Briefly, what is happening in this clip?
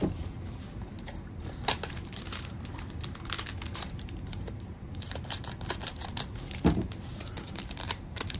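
Pokémon booster pack wrapper crinkling and tearing as it is ripped open and handled.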